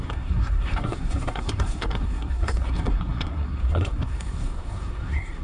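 Irregular small clicks and knocks of hand tools and fittings as bolts are undone from a van's rear lamp cluster, over a steady low rumble.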